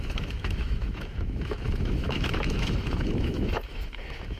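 Mountain bike descending a loose, rocky trail at speed, heard from a camera on the bike: heavy wind rumble on the microphone under tyres crunching over stones and a steady run of rattles and clicks from the bike over the rough ground.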